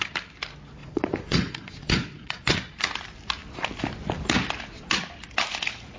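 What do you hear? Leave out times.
A mallet repeatedly striking a plastic TV remote on concrete, smashing it apart: about a dozen sharp, irregularly spaced blows.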